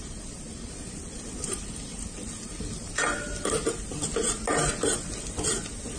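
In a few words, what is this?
frying spices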